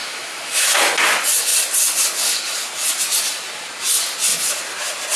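Large sumi-e ink brush swishing and rubbing across paper in a run of short, soft strokes, starting about half a second in and continuing until near the end.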